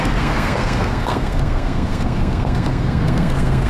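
City street background: a steady low rumble of traffic, with faint, irregular footsteps on a paved sidewalk.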